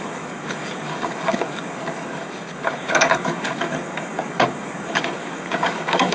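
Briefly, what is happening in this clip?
Hands handling ribbon cables and their plastic connectors inside an open metal computer case: faint scattered clicks and rustles.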